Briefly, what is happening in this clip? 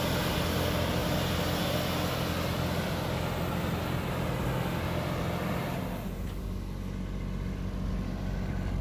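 Kubota Neostar B2441 compact tractor's three-cylinder diesel running steadily under load, driving an air-blast orchard sprayer whose fan blows a loud rush of air and spray mist.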